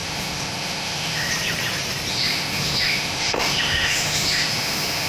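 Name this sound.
knife chopping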